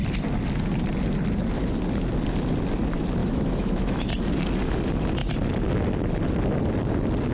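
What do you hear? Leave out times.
A mountain bike rolling fast along a gravel forest track, heard from a bike-mounted camera: a steady low rumble of tyres on gravel and wind on the microphone, with a few brief clicks and rattles from stones and the bike.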